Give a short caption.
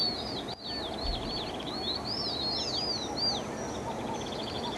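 Birds singing in the pre-dawn chorus.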